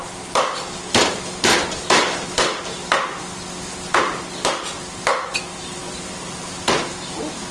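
Chinese cleaver chopping raw chicken on a thick round wooden chopping block. About a dozen sharp chops, roughly two a second at first, then a few spaced-out strokes after the halfway point.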